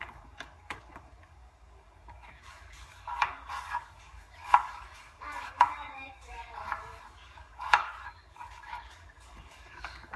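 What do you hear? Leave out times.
Red potatoes being cut into chunks with a knife on a plastic cutting board.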